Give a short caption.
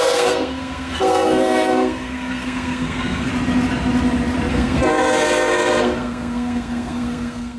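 BNSF diesel locomotive's air horn sounding five chord blasts, the fourth one short, the whistle signal for a grade crossing, over the steady hum of the passing train.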